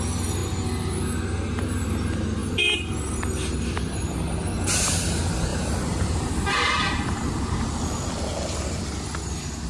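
Road vehicle engines running with a steady low rumble, with horn honks over them: a short toot about three seconds in and a longer honk about seven seconds in. A hiss starts suddenly about five seconds in and fades away.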